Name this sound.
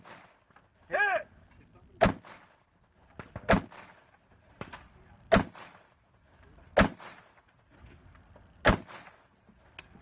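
rifle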